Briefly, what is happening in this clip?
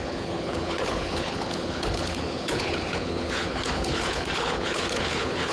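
SpotMini quadruped robot opening a door and walking through it.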